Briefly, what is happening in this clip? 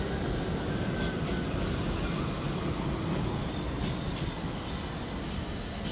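An R62A subway train running into the station on the near track and slowing.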